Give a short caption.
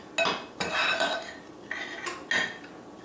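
Metal spoon stirring a gritty crushed-pistachio and breadcrumb coating in a ceramic bowl: irregular scrapes and clinks of the spoon against the bowl.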